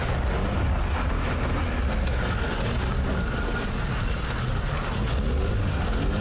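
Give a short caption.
A small Lada sedan's engine revving, its pitch rising and falling, while the rear wheels on ice tires spin on packed snow without grip.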